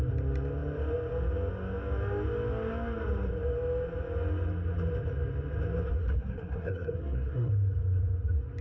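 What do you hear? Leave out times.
Renault Clio Sport 182's 2.0-litre four-cylinder engine at racing pace, heard from inside the cabin: the revs climb and fall back again and again as the car accelerates through the gears, brakes and downshifts.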